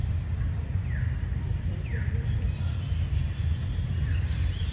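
Outdoor ambience: a steady low rumble with a faint insect hum, and a few short, falling bird chirps about a second apart.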